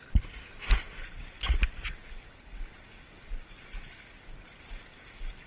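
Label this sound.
footsteps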